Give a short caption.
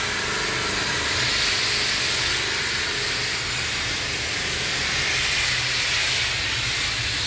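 Steam blowing from an open valve on a small non-IBR steam boiler's outlet line: a loud, steady hiss, with a steady low hum underneath.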